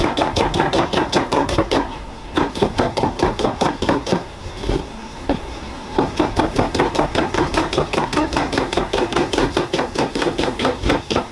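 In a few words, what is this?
knife chopping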